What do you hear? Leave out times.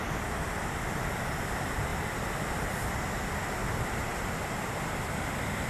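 Steady rushing of a fast white-water mountain river tumbling over boulders, an even unbroken noise.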